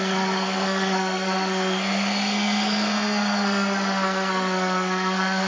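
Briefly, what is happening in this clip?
Electric random orbital sander with 220-grit paper running steadily as it sands a thin luan plywood throat plate flush.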